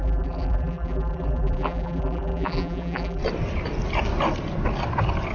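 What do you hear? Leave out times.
Granite mortar and pestle grinding and pounding a wet jerk seasoning paste, stone on stone, with quick irregular knocks and scrapes.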